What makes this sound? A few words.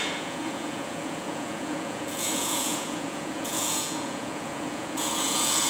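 metal scraping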